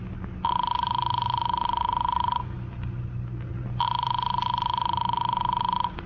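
Telephone bell ringing twice, each ring about two seconds long with a rapid trill, over a steady low hum from the old recording.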